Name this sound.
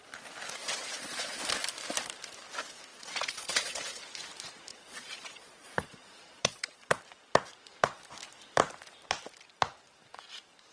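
stone pounding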